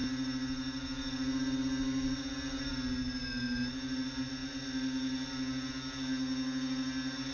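FPV tricopter's motors and propellers whining steadily, heard up close from the camera on board, the pitch wavering slightly with the throttle.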